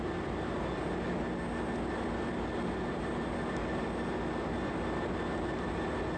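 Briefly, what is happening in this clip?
Diesel passenger locomotive idling: a loud, steady engine drone with a constant high tone over it.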